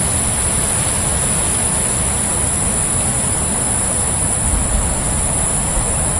青青草原, Koto island - Prairie sea
Prairie sea, Sound of the waves, Environmental sounds
Zoom H2n MS +XY
Taitung County, Taiwan, 29 October 2014, ~16:00